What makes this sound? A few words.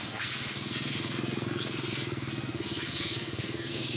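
motor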